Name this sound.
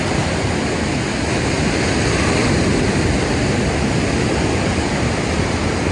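ocean surf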